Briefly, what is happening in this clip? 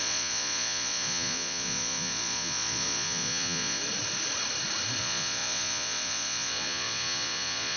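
Optimum milling machine spindle running steadily with a high whine while a chamfer mill cuts the sharp edges and hole rims of an aluminium plate, with a few faint squeals as the cutter works.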